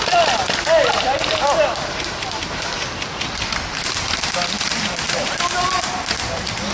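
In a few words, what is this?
airsoft gun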